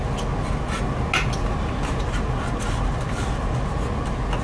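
Light handling of a plastic front-panel housing and its circuit board as they are fitted together, with faint ticks and one sharp plastic click about a second in, over steady background noise.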